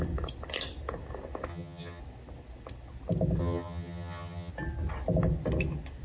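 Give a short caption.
Silicone spatula stirring thick chicken gravy in a pot, in irregular strokes with small clicks between them.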